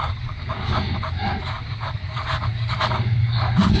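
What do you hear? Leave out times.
Graphite pencil shading on paper: faint, quick scratchy strokes over a low steady hum.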